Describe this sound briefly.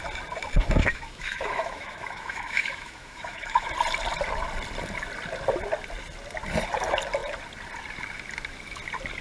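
Water sloshing and splashing around a camera moving in and out of a river.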